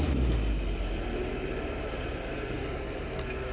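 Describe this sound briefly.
Lifted off-road pickup truck's engine running and revving at low speed as it crawls over boulders, under a heavy low rumble that swells and drops.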